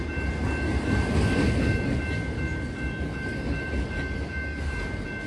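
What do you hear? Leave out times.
Freight train of autorack cars rolling past at a grade crossing: a steady rumble and clatter of wheels on the rails.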